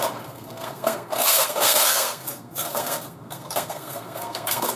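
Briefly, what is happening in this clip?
Aviation tin snips cutting thin sheet steel: an irregular run of short, sharp metallic snips and crunches, with the loose sheet clinking as it is handled.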